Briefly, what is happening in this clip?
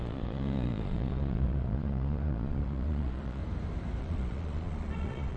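City street traffic: car engines running and passing close by over a steady low rumble.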